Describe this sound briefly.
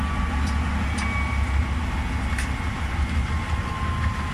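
GEC-Alsthom TFS tram running along its track, heard from the driver's cab: a steady low rumble with a thin electric whine that slowly falls in pitch.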